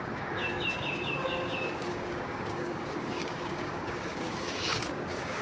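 Birds calling: a quick run of about six short, high, falling chirps about half a second in, then more scattered calls near the end, over a steady outdoor hiss.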